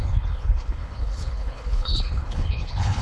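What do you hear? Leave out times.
A pony foal's hooves stepping on a packed-dirt yard over a steady low rumble.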